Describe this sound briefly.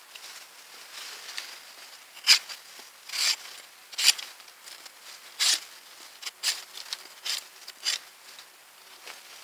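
Stainless-steel knife blade shaving and whittling a wooden stick: a long, irregular run of short scraping cuts, some strokes much louder than others.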